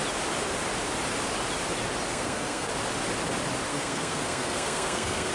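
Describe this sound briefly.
Steady rush of river water.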